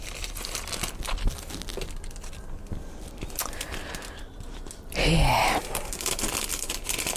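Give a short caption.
Handmade greeting cards and their paper wrapping being handled and opened, crinkling and rustling.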